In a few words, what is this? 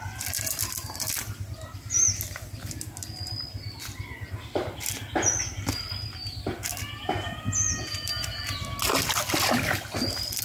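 bird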